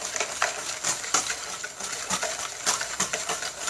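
Wire whisk beating a thin batter in a stainless steel bowl, faint light clicks of the wires against the metal, a few a second and irregular.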